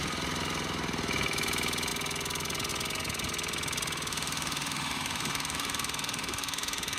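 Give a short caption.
Single-cylinder diesel engines of two-wheel walking tractors running with a rapid, knocking chug.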